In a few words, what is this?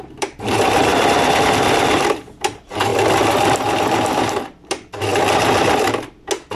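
sewing machine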